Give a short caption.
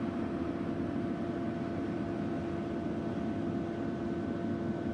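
Fire apparatus diesel engines running steadily at pumping speed, a continuous engine hum.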